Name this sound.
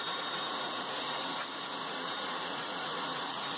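power tool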